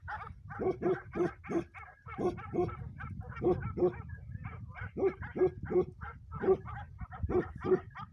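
Bakarwal livestock guardian dog barking over and over, a steady run of short barks at about two to three a second.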